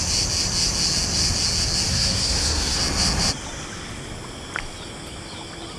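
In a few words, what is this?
insects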